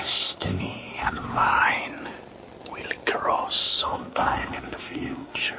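A man whispering close to the microphone in short phrases, with sharp hissing consonants.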